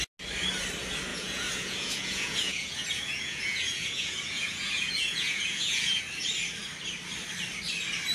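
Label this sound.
birds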